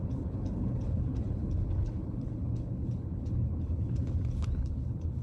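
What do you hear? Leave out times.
Steady low rumble of engine and road noise inside the cabin of a moving car, with brief faint hisses now and then.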